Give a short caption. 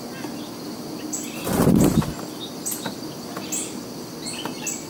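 Outdoor ambience of small birds chirping in short calls throughout over a steady high hum.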